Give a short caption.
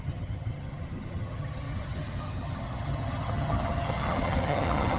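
Tram passing close by on curved track: wheels rumbling on the rails, with a whine that swells as it nears and fades as it goes.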